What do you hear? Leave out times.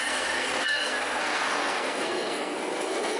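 An MBTA diesel-hauled commuter train passing at speed.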